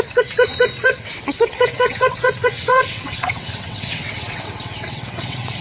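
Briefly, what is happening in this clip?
A hen clucking.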